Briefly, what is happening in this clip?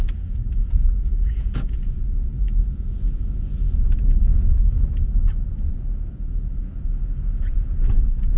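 Car driving on a wet road, heard from inside the cabin.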